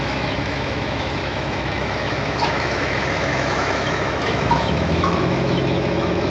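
A heavy truck's engine idling steadily over constant outdoor background noise. The engine's low hum stands out more clearly from about four and a half seconds in.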